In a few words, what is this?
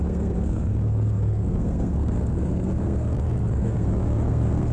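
motorcycle engine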